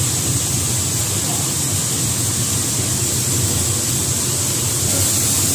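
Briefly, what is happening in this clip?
Flour roller mill machine running.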